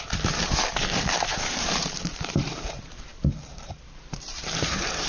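Silicone spatula folding thick cocoa sponge-cake batter in a glass bowl, the blade scraping and sliding through the batter and along the glass. Two sharp knocks come about a second apart in the middle.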